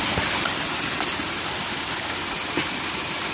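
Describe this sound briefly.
Steady rush of a creek, with a few sharp clicks of rock on rock.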